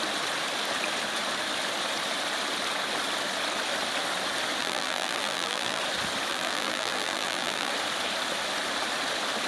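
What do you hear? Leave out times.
Small waterfall on a brook running with spring snowmelt, water spilling over rocks in a steady, even rush of splashing.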